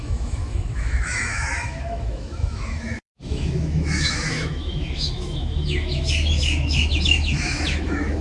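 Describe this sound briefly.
Crows cawing: about five short, harsh caws spread through.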